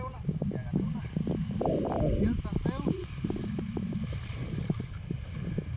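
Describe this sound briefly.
Wind buffeting the microphone over surf in the shallows, a steady low rumble, with scattered clicks and knocks and a few brief fragments of a voice.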